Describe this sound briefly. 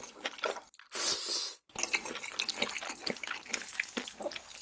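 Close-miked, wet mouth sounds of eating creamy pasta: chewing and smacking.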